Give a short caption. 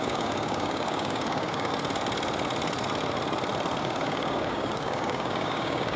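Engine of a large wooden fishing boat running steadily as the boat comes on at speed, with a steady rush of water.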